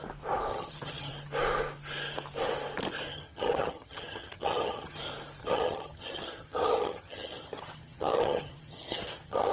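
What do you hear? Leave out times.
A hiker's heavy breathing while climbing a trail.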